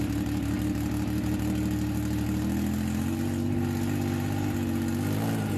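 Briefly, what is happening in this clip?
Laverda V6 motorcycle engine, fed by six Dell'Orto carburettors, idling steadily with a couple of light blips.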